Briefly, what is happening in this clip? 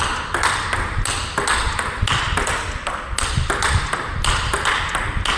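Table tennis rally.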